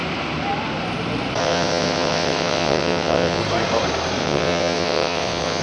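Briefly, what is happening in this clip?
Off-road trials vehicle's engine revving in repeated bursts.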